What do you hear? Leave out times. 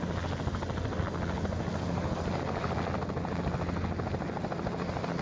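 Bell 206 JetRanger helicopter running on the ground with its rotor turning: a steady drone with a thin, high turbine whine that grows slightly louder as it goes.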